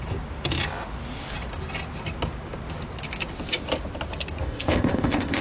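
10 mm socket wrench with an extension clicking and clinking as it works the bolts holding the dash centre panel: a run of quick ratchet-like ticks past the middle, and the loudest clicks about four and a half seconds in.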